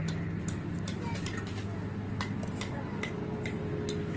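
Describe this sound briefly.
A motor vehicle's engine running, its pitch stepping up and down, with many sharp clicks and rattles over it.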